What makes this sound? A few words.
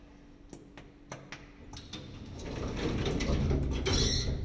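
elevator door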